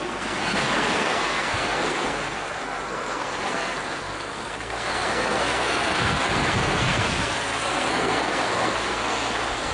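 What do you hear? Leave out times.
Ocean surf.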